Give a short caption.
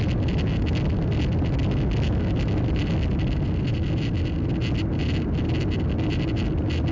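Cabin noise of a Boeing 737-800 climbing out: a loud, steady rumble of the CFM56 engines and airflow, recorded heavy and distorted by a camera suction-cupped to the cabin window.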